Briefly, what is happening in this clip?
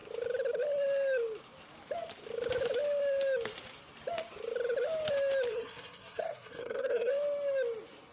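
Barbary dove (puter) cooing over and over.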